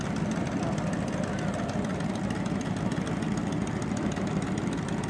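Miniature Train Company G16 locomotive's gasoline engine idling steadily at an even pace.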